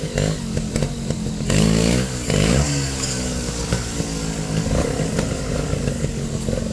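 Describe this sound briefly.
Trials motorcycle engines idling.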